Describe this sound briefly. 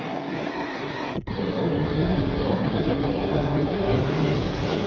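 The Tirthan River, a glacier-fed mountain river, rushing through white-water rapids over boulders: a loud, steady rush of water.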